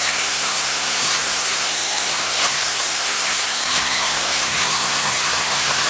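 Steady rushing hiss of running water, like a stream, with a few faint ticks.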